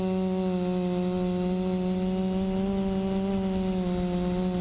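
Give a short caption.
Reptile Aphid 450 quadcopter's brushless DJI 920KV motors and propellers whining steadily in flight, heard close up through the onboard camera.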